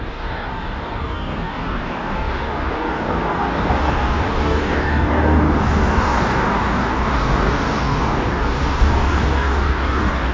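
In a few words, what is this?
vehicle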